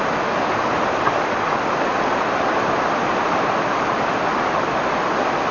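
Himalayan river rushing over a stony bed, a steady even noise.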